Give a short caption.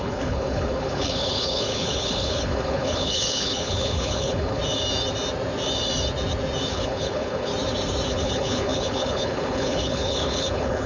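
Dental lab micromotor handpiece with a carbide bur grinding a PMMA prototype tooth.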